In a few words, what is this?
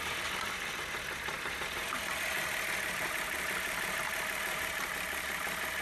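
car engine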